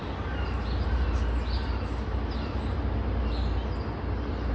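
Several short bird chirps over a steady low rumble from an MBTA commuter train approaching in the distance.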